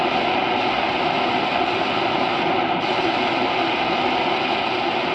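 Steady, loud shortwave static hiss from a Tecsun H-501X receiver's speaker in AM mode as it is tuned up the 31 m band between stations. The hiss shifts slightly about three seconds in.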